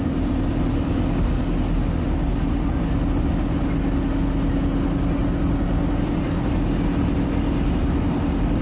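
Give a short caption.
A car driving at highway speed, heard from inside: a steady engine drone whose pitch drifts slowly, over constant tyre and road noise.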